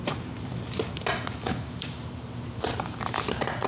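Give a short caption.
Stitches being picked and cut out of a leather handbag's seams with a fine pointed pick: irregular small snips, ticks and thread pops, with light handling of the stiff finished leather panels over a faint low hum.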